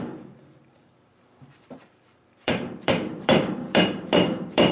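Hammer blows on a steel part in a steering box: one blow, then after a pause a run of about eight quick blows, some with a metallic ring, tapping a part through the housing.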